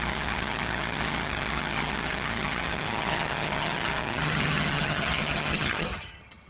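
Craftsman LT2000 lawn tractor engine running steadily just after a push-button start. Its note changes about four seconds in, and it shuts off suddenly a second or so later.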